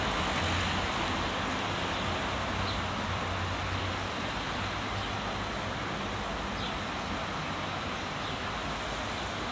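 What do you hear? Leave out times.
Steady road traffic: cars and other vehicles passing on a town street, a constant wash of tyre and engine noise with a low hum that swells and fades as vehicles go by.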